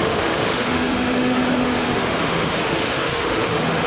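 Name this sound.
truck engine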